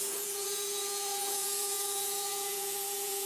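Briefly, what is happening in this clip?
Eight-spindle CNC wood router running, its spindles giving a steady high whine as the bits engrave plywood.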